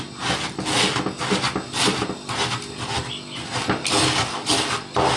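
Bare hands rubbing and squeezing margarine into dry crushed biscuit crumbs in a bowl: a gritty rustling in irregular strokes. A single sharp knock, the loudest sound, comes about five seconds in.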